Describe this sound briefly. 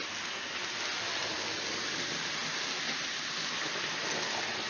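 Hornby OO gauge model steam locomotives (LMS Stanier Class 5s) running round the layout, their motors and wheels on the track making a steady rushing noise.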